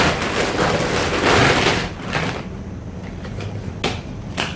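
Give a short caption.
Clear plastic clothing bag crinkling and rustling as it is handled and opened and a T-shirt is pulled out.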